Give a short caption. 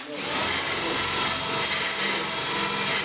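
Small cordless rotary tool spinning a wire cup brush against the sheet-metal engine bay, scrubbing seam sealer out of the seams and holes: a steady high motor whine over a grinding hiss.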